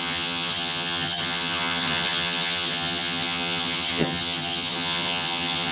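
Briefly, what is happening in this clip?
Steam locomotive letting off a steady, loud hiss of steam from low down at its front end, by the wheels.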